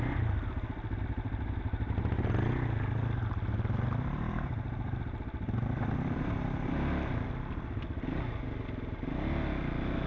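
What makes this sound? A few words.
motorcycle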